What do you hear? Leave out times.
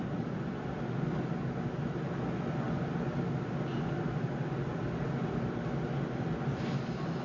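811 series electric train standing at the platform, its onboard equipment running with a steady low hum.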